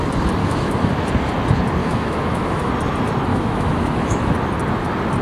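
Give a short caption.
Wind buffeting the microphone over a steady distant roar, with two faint high chirps.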